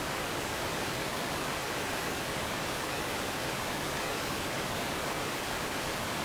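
Loud, steady television static hiss, even from low to high, with slight swells in loudness about every second.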